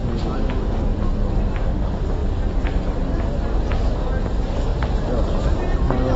Der Bus. Große Bergstraße. 31.10.2009 - Große Bergstraße/Möbelhaus Moorfleet
Gemüseladen-Kräuter Kühne 21
31 October 2009, ~16:00